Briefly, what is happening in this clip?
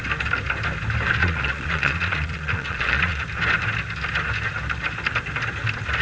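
A 1998 Toyota 4Runner driving over a dirt track, heard from its hood.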